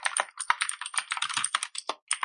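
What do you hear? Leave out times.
Computer keyboard typing.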